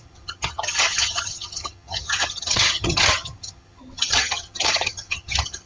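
Trading cards being handled on a table: short rustles, slides and clicks as the cards are shuffled and sorted, with a sharp tap about two and a half seconds in.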